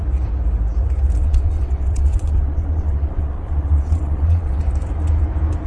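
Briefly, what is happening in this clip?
Prairie dogs biting and chewing fresh grass blades, heard as irregular crisp crunches and clicks. A steady low rumble runs underneath.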